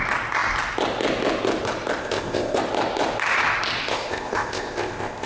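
Small audience applauding: scattered clapping that starts suddenly, swells again about three seconds in, then gradually dies away.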